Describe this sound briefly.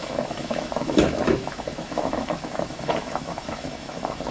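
Chicken pieces in water boiling hard in a stainless steel pot, a steady bubbling.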